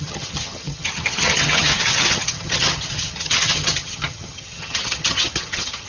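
Cats scratching and rustling on cardboard: a run of short, soft scratchy scrapes, busiest in the first half and thinning out toward the end.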